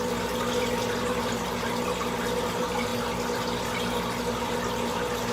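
Aquarium filtration running: a steady trickle and splash of moving water, over a faint steady pump hum.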